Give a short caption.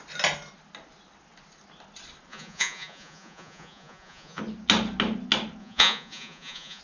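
Hammer blows on the steel parts of a Fordson Major tractor's clutch and brake pedal assembly as it is knocked apart. There are a few scattered strikes.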